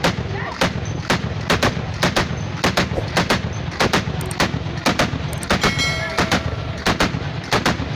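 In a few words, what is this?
machine gun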